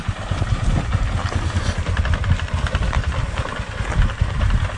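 Motorcycle engine chugging at low revs as the bike rides slowly over a loose, rocky dirt track, with scattered clicks and knocks of stones under the tyres.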